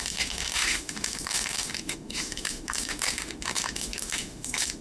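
Foil wrapper of a Pokémon card booster pack crinkling and crackling in the fingers as it is worked and pulled at its crimped top seal to tear it open, in irregular sharp crackles. The wrapper is stubborn and hard to tear.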